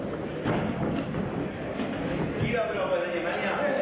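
A few sharp thuds in the first half, typical of boxing gloves landing, over voices in a large echoing hall; shouting voices take over in the second half.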